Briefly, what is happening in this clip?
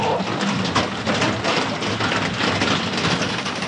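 Rain falling on a corrugated chicken-run roof, heard from underneath: a steady, dense patter of many small drop hits.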